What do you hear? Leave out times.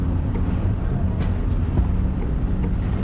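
Hino AK1J bus's diesel engine running steadily while the bus drives on the road, heard from inside the cabin as a low drone with road noise. A few light clicks and rattles come through.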